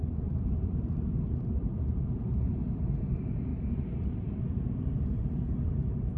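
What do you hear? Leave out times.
Steady low rumble of road and engine noise inside a moving car's cabin while driving along a highway.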